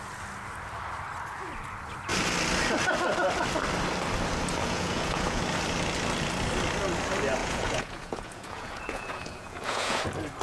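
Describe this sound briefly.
Indistinct voices over outdoor background noise.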